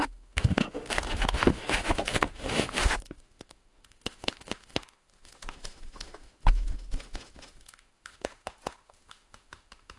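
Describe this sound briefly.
Folded-paper dragon puppets rustled and crinkled right against a microphone, in irregular bursts of crackling with many sharp paper clicks.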